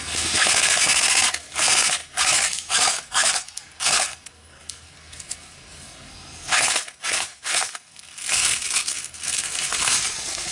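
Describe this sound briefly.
Airsoft rifle firing in rapid full-auto bursts.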